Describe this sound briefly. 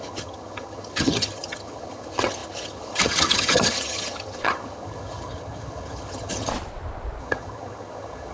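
Sharp knocks and cracks, coming irregularly: some single, some in quick clusters, with quieter gaps between.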